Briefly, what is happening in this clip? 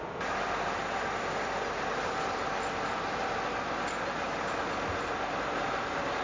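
John Deere tractors working a grass silage clamp: engines running steadily under load while a rear-mounted silage distributor spreads chopped grass.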